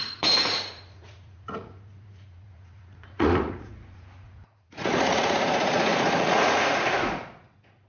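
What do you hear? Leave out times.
Hand-tool work on a Saab 900's front suspension and steering rack.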